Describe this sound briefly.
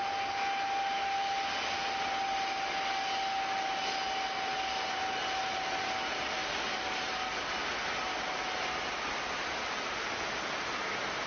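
Airbus A350-900's Rolls-Royce Trent XWB engines at takeoff power on a rain-soaked runway: steady jet noise mixed with heavy rain and tyre spray.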